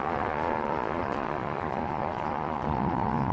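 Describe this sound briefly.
Busy city street ambience on a bridge: steady traffic noise mixed with the indistinct chatter of passers-by.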